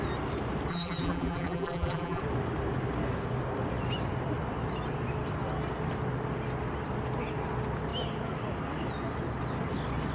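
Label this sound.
bird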